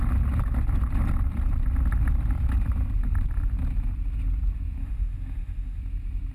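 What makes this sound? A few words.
vehicle engine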